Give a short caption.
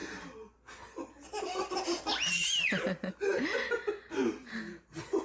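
Baby laughing in repeated bouts.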